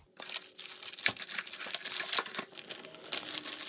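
Clear plastic bag crinkling and rustling as a set of T-handle Allen keys is taken from the packing box and out of the bag, with a few small sharp clicks among the rustles.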